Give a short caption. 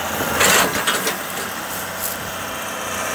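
Hydraulic excavator's diesel engine running steadily.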